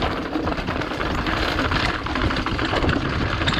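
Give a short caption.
Mountain bike rattling down a rocky trail: tyres crunching over loose stones and the bike clattering on the bumps, with a steady buzz underneath.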